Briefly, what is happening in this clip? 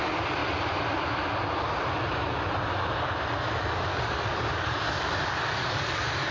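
Jet airliner engines of a McDonnell Douglas MD-11 running loud and steady.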